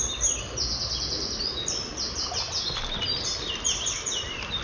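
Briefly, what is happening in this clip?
Wild songbirds singing: quick series of repeated high chirps and trills, one phrase after another, over a low background rumble.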